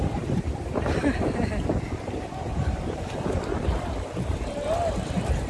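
Wind buffeting the microphone as a low rumble, with indistinct crowd voices underneath.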